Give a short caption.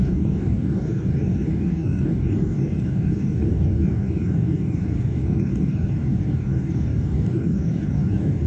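Steady, loud cabin roar of a Boeing 777-300 airliner in flight: jet-engine and airflow noise, deep and unchanging, heard from a window seat over the wing.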